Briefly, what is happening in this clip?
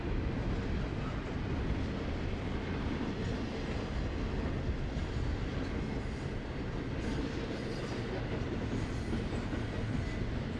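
Double-stack intermodal freight train's well cars rolling past: a steady rumble with the wheels clicking over the rail joints.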